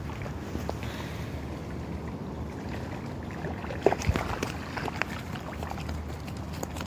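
Footsteps crunching on dry leaf litter and twigs: a few light, irregular crunches and snaps in the second half, over a steady outdoor hiss.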